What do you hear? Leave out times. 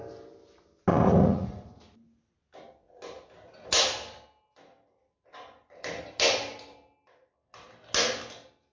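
Sheet-metal grill parts and squared pipe being handled and fitted.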